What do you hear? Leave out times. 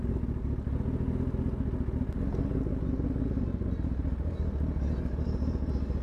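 Sport motorcycle engine running as the bike is ridden at low speed over a sandy dirt track, its note shifting with the throttle.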